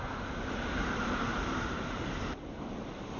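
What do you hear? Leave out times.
Electric train passing at speed.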